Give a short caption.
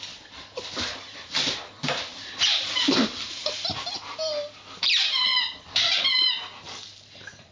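A dog chewing a squeaky toy.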